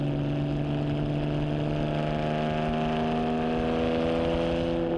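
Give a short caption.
A 1951 HW Alta-Jaguar's Jaguar straight-six engine, heard from the cockpit, accelerating hard.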